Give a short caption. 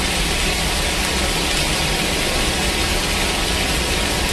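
Steady, even rain-like hiss with no breaks: the masking noise bed of a subliminal track, under which affirmations are layered.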